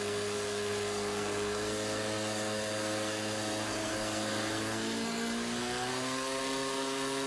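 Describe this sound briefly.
Engine of a portable fire pump running at high revs.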